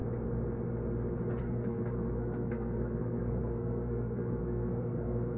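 Countertop microwave oven running mid-cook: a steady hum, with a few faint ticks about one and a half seconds in.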